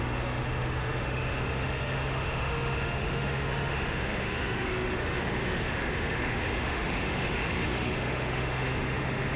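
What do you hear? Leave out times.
Scooter engine running at road speed, with heavy wind and road noise over the microphone. The engine note drifts slowly up and down as speed changes, with a faint high whine that comes and goes.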